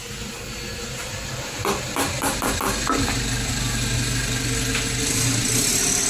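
Six sharp taps in quick succession, about one and a half seconds in. They are followed by a steady low engine hum.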